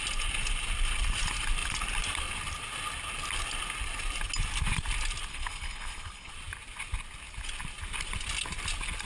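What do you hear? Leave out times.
Mountain bike riding fast down a dirt singletrack: wind rumbling on the microphone, tyres crunching over dirt, and the bike's chain and frame rattling and knocking over bumps.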